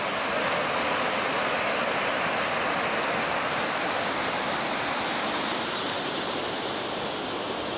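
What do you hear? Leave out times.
Steady rush of flowing river water.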